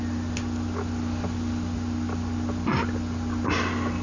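Small clicks and taps of a plastic action figure and its parts being handled, with two short, sharper noises about three seconds in, over a steady low electrical hum.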